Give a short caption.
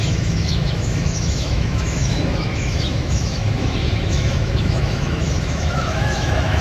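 Outdoor ambience: small birds chirping over a steady low background rumble.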